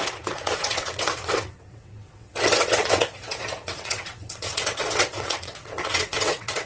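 Small plastic packet of screws crinkling as it is handled and opened by hand, in bursts of crackling with a short lull about one and a half seconds in and lighter rustling after.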